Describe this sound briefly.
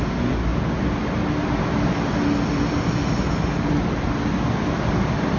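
MTR East Rail Line MLR electric train moving along the platform: a steady rumble of wheels and running gear, with a faint hum coming and going.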